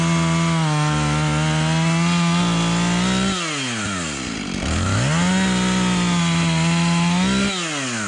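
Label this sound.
chainsaw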